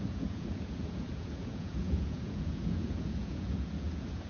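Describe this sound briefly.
Thunderstorm: steady rain falling on oak and pine woodland, with thunder rumbling almost non-stop in long, low swells.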